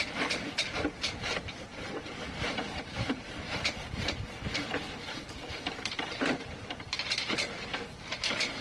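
Sewer inspection camera's push cable being fed by hand through the cleanout, with irregular clicks and rattles over a steady hiss.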